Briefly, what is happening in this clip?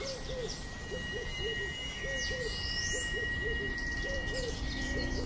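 Birds calling in forest ambience.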